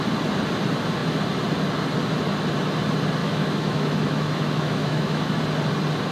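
Two coupled SBB electric locomotives running light at low speed, a steady low electrical hum from their motors and cooling fans over a constant rushing noise.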